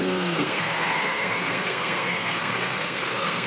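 Electrolux Automatic G canister vacuum cleaner running steadily with its electric power head being pushed over a rug: an even rushing sound with a high whine on top.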